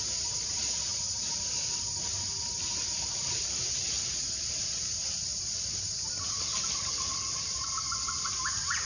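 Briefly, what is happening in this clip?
Steady high-pitched hiss of outdoor forest ambience.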